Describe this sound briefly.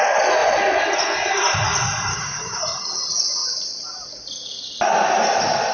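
Live sound of a futsal game in an echoing sports hall: ball kicks and bounces and players' feet on the wooden court, with players' voices.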